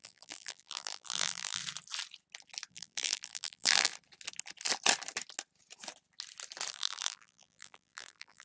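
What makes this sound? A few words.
card packaging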